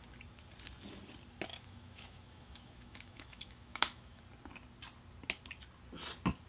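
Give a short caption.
Boiled crawfish being peeled by hand and eaten: scattered sharp cracks and clicks of the shells breaking, with chewing in between.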